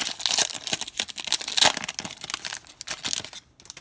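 Foil trading-card pack wrapper crinkling and tearing as it is ripped open by hand, with dense sharp crackles that stop about three and a half seconds in.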